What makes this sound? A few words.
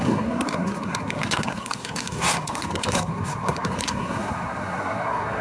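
handling noise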